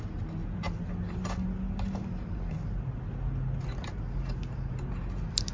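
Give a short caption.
Small light clicks and ticks of small plastic-and-metal parts being handled: LED dash light bulbs being fitted into their sockets.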